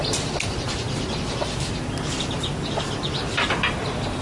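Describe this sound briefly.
Birds calling in the background: scattered short chirps and clucking notes.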